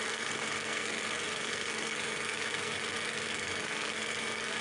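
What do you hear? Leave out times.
Electric domestic sewing machine stitching a seam through two layers of cotton fabric, its motor running at a steady speed.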